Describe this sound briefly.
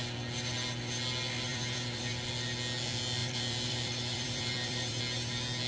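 Small handheld electric nail file running with a steady motor hum as its emery bit files down an acrylic nail.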